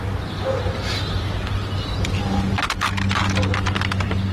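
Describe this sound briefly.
Car engine idling with a steady low hum.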